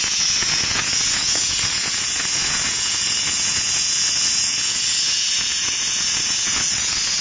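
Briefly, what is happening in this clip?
Gas hissing steadily out of an air-conditioner's refrigerant lines as they are flushed.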